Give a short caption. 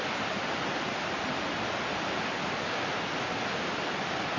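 Beas River in spate, a wide fast flow of muddy water rushing steadily.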